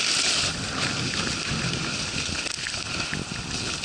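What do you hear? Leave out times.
Snowboard sliding and carving over packed snow at speed: a continuous scraping rush of the board's edges, mixed with wind noise on the action camera's microphone.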